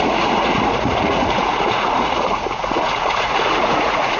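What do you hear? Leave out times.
Two Labrador retrievers splashing through shallow seawater, a continuous uneven sloshing of water.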